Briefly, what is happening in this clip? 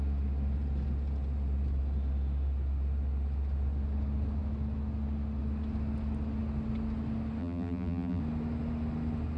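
Car running along the road, heard from inside the cabin: a steady low rumble of engine and road noise.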